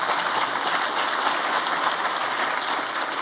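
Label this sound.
audience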